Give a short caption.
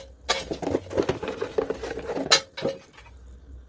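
Handling noise from unpacking a boxed Bluetooth speaker: cardboard box and packaging rubbed and opened, with several bursts of knocks, scrapes and rustling, and clatter as the speaker and its cable are handled on a hard tabletop.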